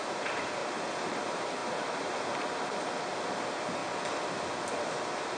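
Steady background noise of a large indoor riding hall, with a few faint clicks.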